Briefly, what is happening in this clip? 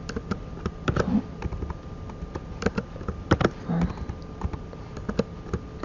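Computer keyboard keys tapped in irregular short runs of clicks, as a text field is edited.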